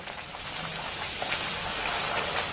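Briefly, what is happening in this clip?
Puri deep-frying in hot oil.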